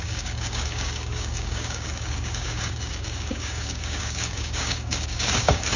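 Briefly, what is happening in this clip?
Thin plastic carrier bag crinkling and rustling as fingers work at its tied knot.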